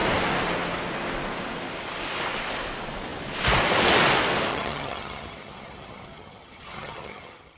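Ocean surf: a steady wash of waves, with one wave breaking about four seconds in and a smaller one near the end, before the sound fades out.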